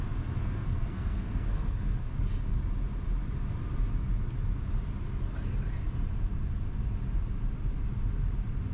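Swaraj 733 FE tractor's three-cylinder diesel engine running steadily.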